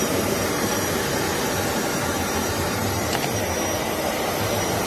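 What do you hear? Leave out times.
Hoover upright carpet cleaner running steadily as it is pushed over carpet while shampooing, with its motor and suction giving a steady rush with a thin high whine.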